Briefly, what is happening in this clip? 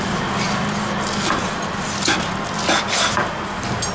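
Carving knife and carving fork working through a cooked roast on a wooden cutting board.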